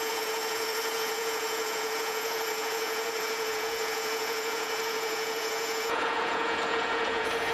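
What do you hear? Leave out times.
Metal lathe boring the inside of a bronze bushing on a heavy cut of about 100 thousandths: a steady machine hum with a hiss from the boring tool cutting the bronze.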